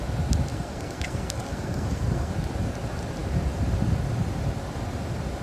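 Low, uneven rumble of wind on the microphone over a vehicle running.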